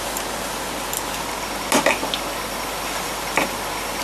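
A few short, sharp metallic clicks of a Torx screwdriver bit catching on the screws in the base of a Sonos Play:1 speaker, the loudest about one and a half seconds in. The T10 bit does not fit the chewed screw heads well.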